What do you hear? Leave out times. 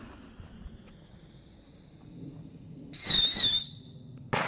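Small stick rockets (mini firework rockets): a hiss of burning fuses.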